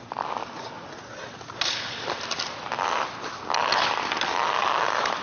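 Ice-hockey skate blades gliding and scraping across rink ice in strides, with a couple of sharp clacks about one and a half seconds in and again past the midpoint.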